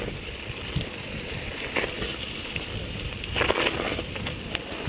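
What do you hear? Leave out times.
Mountain bike being ridden over a rough, snowy dirt trail: a continuous rumble of the tyres on the ground, with rattles and knocks from the bike over bumps.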